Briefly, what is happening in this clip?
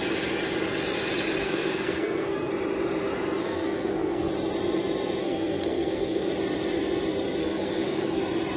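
Scale radio-controlled hydraulic excavator (a Kobelco SK350 model) running, its hydraulic pump motor whirring steadily as the arm and bucket work.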